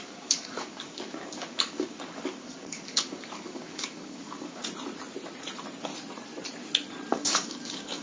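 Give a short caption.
Close-up eating sounds of people chewing food eaten by hand, with irregular small wet clicks and crunches.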